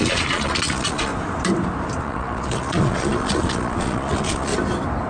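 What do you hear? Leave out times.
Rustling and scattered sharp clicks from grapevine branches being handled and moved.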